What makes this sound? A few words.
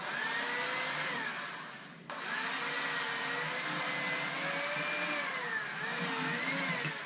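power tool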